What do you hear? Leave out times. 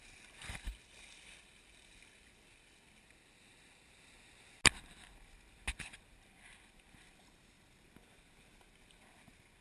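Water sloshing against a small boat's hull with a faint steady hiss, broken by sharp knocks.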